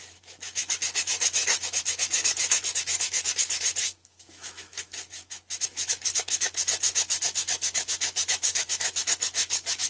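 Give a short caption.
Quick back-and-forth hand scrubbing or sanding on a small engine part being cleaned, in long runs of rapid scratchy strokes with a few short pauses.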